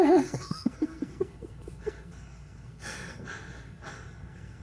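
A man's loud burst of laughter that trails off into a run of short, fading chuckles, followed about a second later by a couple of breathy exhales.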